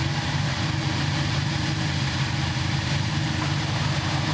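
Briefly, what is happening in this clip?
1985 Chevrolet Monte Carlo SS's V8 engine idling steadily.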